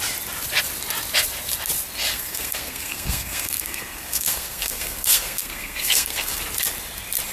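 Husky puppy wrestling with a fluffy duster on grass: irregular sharp rustles and clicks from the fibres, paws and jaws, coming in quick clusters at times.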